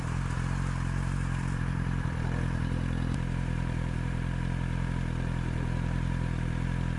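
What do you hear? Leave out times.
Suzuki GSX-R1000R's inline-four engine running steadily.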